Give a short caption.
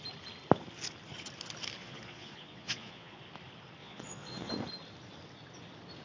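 Water trickling steadily in a small forest stream.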